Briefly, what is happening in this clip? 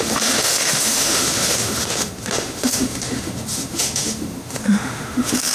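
Styrofoam packaging being handled as the box is opened: the foam lid scraping and rubbing against the foam case in two spells of rustling.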